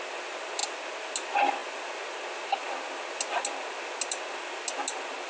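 Computer mouse clicking: about eight short, sharp clicks at irregular intervals, some in quick pairs, over a faint steady hiss.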